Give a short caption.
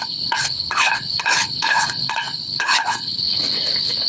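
Crickets trilling steadily at a high pitch.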